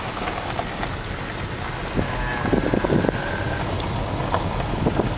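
Car rolling slowly along an unpaved gravel road: a steady rumble of tyres and engine, with scattered crackles of stones under the tyres about halfway through, and wind noise on the microphone.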